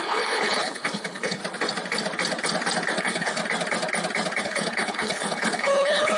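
Old tractor engine idling with evenly spaced beats, about five a second. Near the end, a violin begins playing over it.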